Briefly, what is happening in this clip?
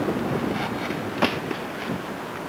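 Outdoor wind noise on the camera microphone, with faint small ticks.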